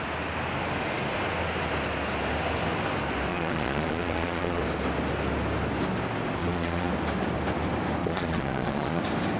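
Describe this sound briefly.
CRRC 7000-series rapid-transit cars running along elevated track: a steady, loud rail rumble with wheel clatter and a few brief high-pitched wheel squeals.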